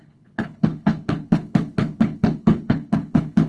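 Nylon hammer striking a sterling silver wire clasp on a bench block in quick, even blows, about four to five a second, starting about half a second in. The rapid tapping work-hardens the wire without flattening it.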